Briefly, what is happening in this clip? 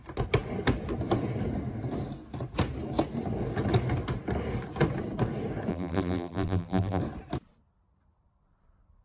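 Skateboard wheels rolling on a plywood half-pipe ramp, with sharp clacks and knocks of the boards hitting the ramp. It comes in runs.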